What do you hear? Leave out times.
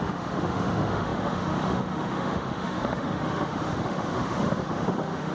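A motorbike's engine runs steadily at cruising speed on an open road, with a constant low hum under a rush of wind and road noise.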